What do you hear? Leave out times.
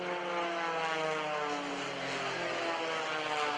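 Yellow CAP 580 aerobatic plane's piston engine and propeller running at power.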